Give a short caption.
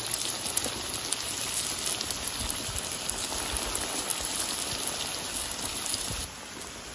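Hot oil sizzling and crackling around potato-stuffed yeast-dough pies deep-frying in a pan, a dense steady patter of small pops.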